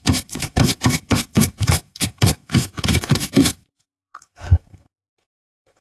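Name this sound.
scrubbing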